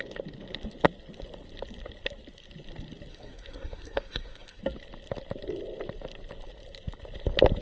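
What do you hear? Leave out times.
Underwater sound through an action camera's waterproof housing: a muffled rumble of water movement, with scattered sharp clicks and knocks.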